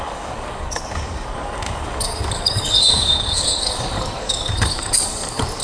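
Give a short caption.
Basketball game on a hardwood court.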